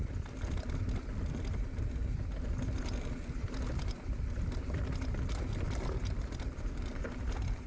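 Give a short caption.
Wind buffeting the microphone of a rider descending fast on a mountain bike, with tyre noise and scattered rattling clicks from the bike on a rough trail.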